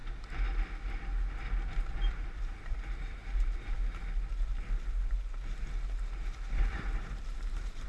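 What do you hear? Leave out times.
Mountain bike descending a dirt trail: tyres rolling over rough ground and the bike rattling, with wind buffeting the camera's microphone as a steady low rumble.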